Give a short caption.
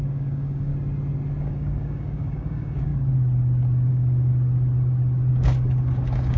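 The 5.3L LM7 V8 of a 1999 Chevy Silverado through a Cherry Bomb Salute straight-through muffler.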